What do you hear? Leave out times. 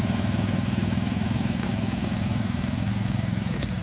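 Steady high-pitched insect drone throughout.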